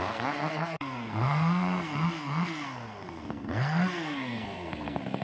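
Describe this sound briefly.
Galloping hoofbeats.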